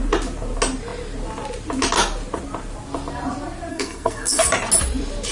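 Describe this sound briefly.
Scattered clicks and light knocks of action-camera mount parts being handled and fitted onto a helmet.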